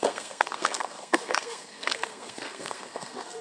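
Footsteps of a person walking, a series of uneven steps, with faint voices in the background.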